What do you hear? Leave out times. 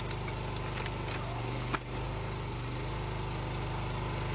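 A small engine drives a hydraulic log splitter, running steadily. Over it come sharp cracks and splintering as western hemlock rounds split on the wedge.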